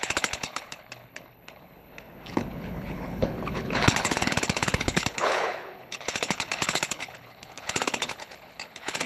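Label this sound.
demolition hammer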